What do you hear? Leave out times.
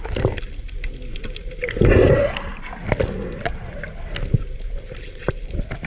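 Muffled water sloshing and gurgling as heard by a camera underwater, rising and falling in irregular swells with scattered clicks and knocks.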